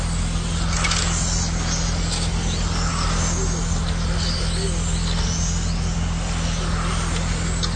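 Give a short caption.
Radio-controlled race cars lapping a track, their motors whining in high glides that rise and fall again and again as they accelerate, brake and pass. A steady low hum runs underneath.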